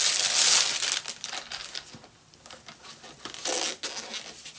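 Packaging of a point-and-shoot camera case torn open: a loud tearing rush for about the first second, then quieter rustling and crinkling with a short louder rustle near the end.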